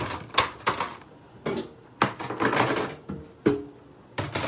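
Pots, pans and utensils clattering and clinking at a kitchen stove: a run of irregular knocks and scrapes, with a short ringing clink about three and a half seconds in.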